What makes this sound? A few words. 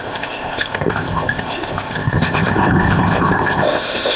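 bubbling water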